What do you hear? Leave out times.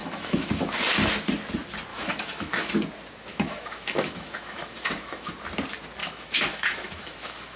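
Husky puppy dragging a blanket with a Great Dane puppy on it: scattered scuffles and fabric rustles.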